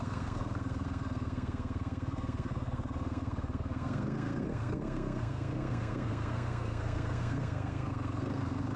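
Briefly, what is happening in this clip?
Yamaha WR450F's single-cylinder four-stroke engine running under a rider.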